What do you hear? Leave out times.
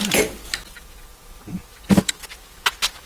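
Hard plastic and metal vise parts clicking and knocking as they are handled on a workbench. There are a few separate sharp knocks.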